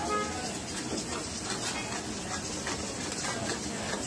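Chicken karahi sizzling in a wok over a gas flame, with a ladle scraping and clicking against the pan as it is stirred.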